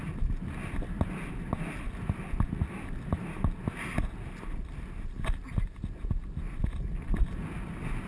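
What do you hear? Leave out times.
Hoofbeats of a ridden horse on soft, churned ground, heard from the saddle: a dense run of dull thuds and knocks over a low rumble of wind on the camera microphone.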